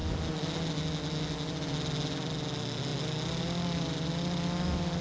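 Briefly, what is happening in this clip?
Blade 350 QX quadcopter's four electric motors and propellers buzzing steadily in flight, heard from the onboard camera. Their pitch wavers up and down as the throttle changes.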